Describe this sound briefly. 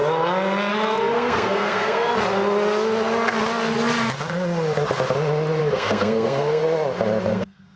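Rally cars, among them a Toyota Yaris WRC, passing one after another through tight bends. Their engines rev up and drop back again and again through gear changes and lifts, with abrupt cuts between passes.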